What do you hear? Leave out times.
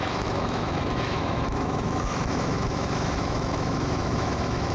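Electric arc welding with a stick-welder electrode holder feeding a long bare wire, used like a MIG torch: the arc runs steadily along a steel seam.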